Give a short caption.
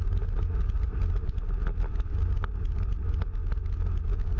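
Steady low rumble of a Quest velomobile rolling along a rural alley: tyre and road noise carried through its shell, with occasional light ticks scattered through it.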